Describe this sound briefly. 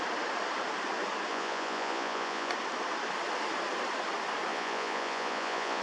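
Mountain creek cascading over rocks.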